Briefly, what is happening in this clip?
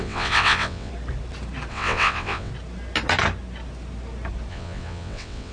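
Food being handled and cut on a wooden cutting board: a few scratchy rubbing strokes.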